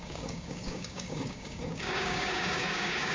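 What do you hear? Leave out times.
Stone wet grinder churning thick red chilli paste: the rotating steel drum and stone roller give a steady mechanical rumble with small irregular clicks.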